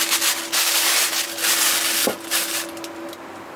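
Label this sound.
plastic bag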